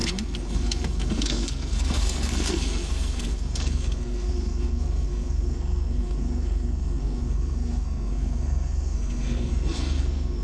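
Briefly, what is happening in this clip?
Car engine idling, heard from inside the parked car's cabin: a steady low drone throughout.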